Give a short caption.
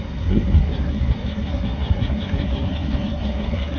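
Distant fireworks shell bursting.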